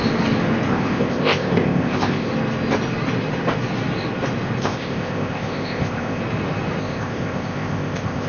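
Steady rushing of an Airbus A321's cabin ventilation air during boarding, with a few short clicks and knocks from luggage and overhead bins.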